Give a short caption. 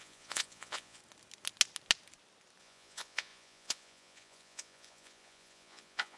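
Wood campfire crackling, with irregular sharp pops all through, and a few short stretches of rustling and handling of a thermos and a small metal kettle.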